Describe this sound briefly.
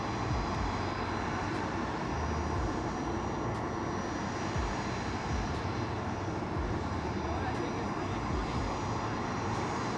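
A Bombardier CRJ-200 regional jet's two rear-mounted General Electric CF34 turbofans running at taxi power: a steady jet whine, with high tones over a broad rush.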